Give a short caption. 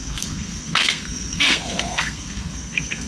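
Steady high-pitched insect drone under rustling of brush and leaves.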